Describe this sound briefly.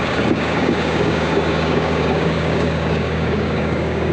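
John Deere 850J crawler dozer's diesel engine running steadily.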